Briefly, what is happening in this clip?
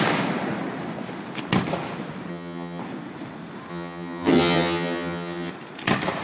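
Aerial firework shells bursting: about a dozen sharp bangs at irregular intervals, some in quick pairs, each fading away in a trailing echo.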